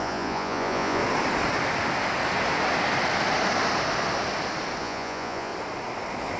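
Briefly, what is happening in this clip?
Sea surf: waves breaking on the shore and washing back.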